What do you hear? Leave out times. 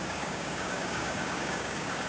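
Rice mill machinery running: a loud, steady, dense noise of milling machines and grain flowing through the plant.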